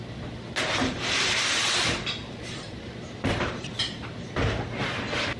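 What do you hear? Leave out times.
Large plastic storage totes being handled and set down: a series of hollow plastic knocks and thuds, about five of them.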